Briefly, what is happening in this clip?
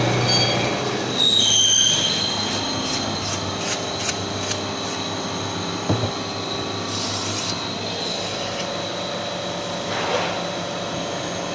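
CNC milling machine's spindle running a cup grinding wheel along the edge of a long steel blade under coolant spray.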